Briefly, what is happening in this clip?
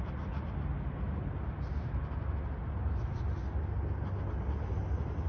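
Ink pen scratching on sketchbook paper in short shading strokes, over a steady low rumble.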